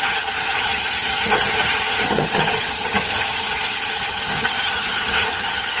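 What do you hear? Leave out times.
Beef strips and sliced peppers, carrot and celery sizzling steadily in a hot Kobach fry pan while a spatula stirs and scrapes them.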